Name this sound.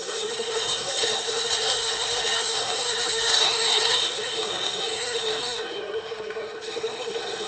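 wood lathe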